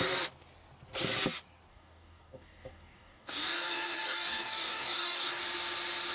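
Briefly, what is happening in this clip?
Cordless drill with a half-inch bit boring drain holes through the bottom of a plastic five-gallon bucket.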